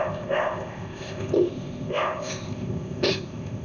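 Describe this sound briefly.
A dog barking over and over in quick runs of short barks, pausing now and then.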